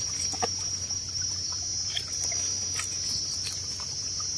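Steady high-pitched drone of insects, with a few light clicks and rustles as a knife trims the stem of a red mushroom picked from wet leaf litter.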